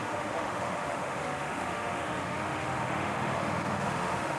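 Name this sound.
engine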